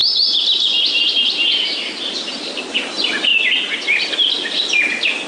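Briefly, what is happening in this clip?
Small birds chirping busily, many quick high chirps overlapping one another.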